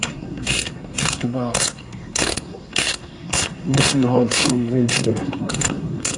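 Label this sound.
ratchet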